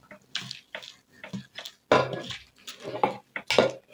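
A spoon stirring wet oats and chia seeds in a bowl: faint scattered clicks and light scrapes against the bowl, with two slightly louder scrapes, one about two seconds in and one near the end.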